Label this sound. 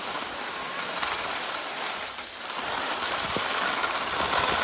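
skis on snow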